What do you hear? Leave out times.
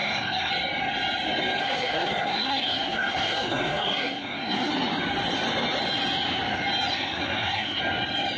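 BNSF double-stack intermodal train's well cars rolling past at track speed, about 60 mph: a steady, loud rush and rumble of steel wheels on rail, with several steady high-pitched tones ringing over it.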